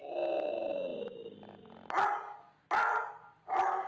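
A recorded dog sound clip played back by a phone app: a drawn-out growl falling in pitch, then three sharp barks.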